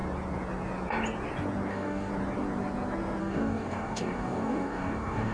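Chef's knife cutting artichoke on a wooden cutting board. It knocks sharply once about half a second in, and clicks faintly again a few seconds later.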